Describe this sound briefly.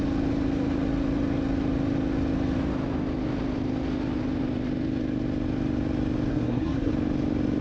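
Adventure motorcycle engine running at a steady pace while riding, over wind and road rumble.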